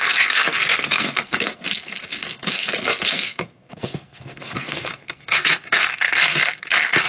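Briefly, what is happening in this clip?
Plastic LEGO pieces rattling and clattering as a bin of bricks is rummaged through by hand. The clatter comes in bursts with short pauses between them.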